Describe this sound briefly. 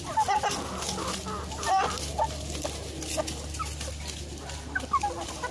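A flock of Hmong mixed-breed chickens clucking steadily as they feed on lettuce, many short calls overlapping, with scattered small clicks among dry leaves.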